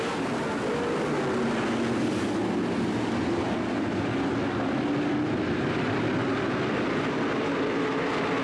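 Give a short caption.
Modified stock car V8 engines running hard in a race, the engine pitch rising and falling as the cars go around the track.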